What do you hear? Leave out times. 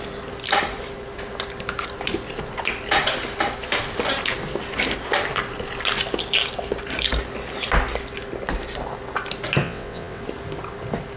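Close-miked chewing and biting of sushi, with irregular soft crunches and mouth clicks. A faint steady hum runs underneath.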